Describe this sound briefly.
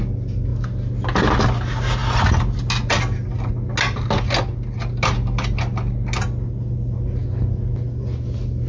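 Scattered clicks, taps and rattles of hard plastic parts and a screwdriver being handled while an Epson XP-340 inkjet printer is taken apart.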